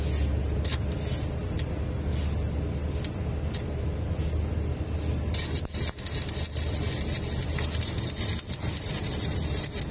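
Stick-welding arc crackling and sizzling steadily, starting about five and a half seconds in, as a weld is laid over a crack in a forklift's hydraulic tilt cylinder mount. A steady low hum runs underneath, with a few short crackles before the arc settles.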